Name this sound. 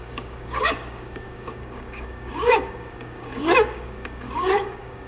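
file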